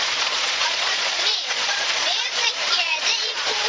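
Steady splashing of a large fountain, its water jets falling into the basin. A child's voice talks over it from about one and a half seconds in.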